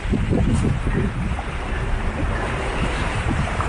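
Wind buffeting the microphone over the steady wash of sea water along a sailboat's hull while under sail.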